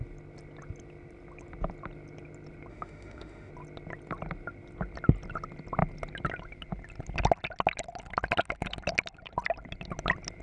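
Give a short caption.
Water in a turtle tank heard from underwater.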